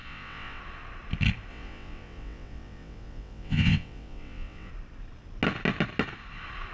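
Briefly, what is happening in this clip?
Aerial fireworks going off.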